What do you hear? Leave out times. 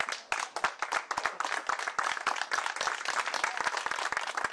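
A crowd of guests applauding, many hands clapping.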